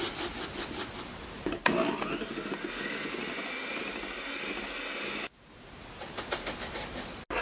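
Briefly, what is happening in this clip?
Electric hand mixer with wire beaters whipping egg whites into meringue in a glass bowl: a steady motor whir with the beaters rattling and scraping against the glass.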